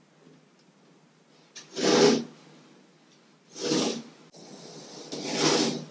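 A pad rubbed by hand over a wooden strip-built kayak hull: three rubbing strokes about two seconds apart, the third the longest.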